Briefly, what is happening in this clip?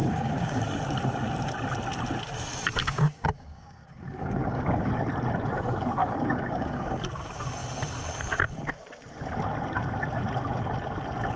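Scuba diver breathing through a regulator.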